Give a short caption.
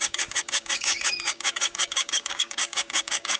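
Hand file rasping back and forth across the soft, unhardened steel of a recycled pry bar knife blank clamped in a vise, in quick, even strokes. The file is carving a finger notch and bites easily because the steel is still soft.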